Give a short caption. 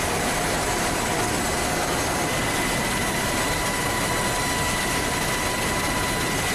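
Helicopter turbine engines and rotor running steadily: an even rush with a constant high whine.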